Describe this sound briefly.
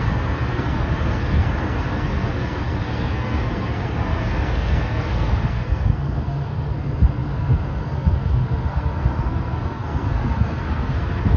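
Street ambience at an emergency scene: a heavy vehicle engine idling, a low steady rumble, with road traffic.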